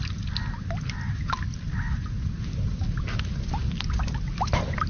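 River water sloshing and dripping with small plops as someone standing in it works a wooden stake into the riverbed.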